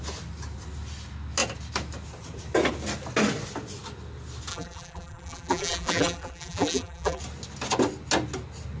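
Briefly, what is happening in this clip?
Irregular clicks, knocks and rattles of plastic and metal parts being handled as a cover is worked free from the radiator support of a Jeep Liberty.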